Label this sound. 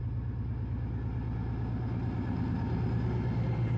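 diesel train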